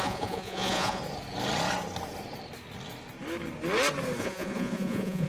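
Car engine revving sounds, the pitch rising and falling several times over, with a brief sharp burst of noise about three and a half seconds in.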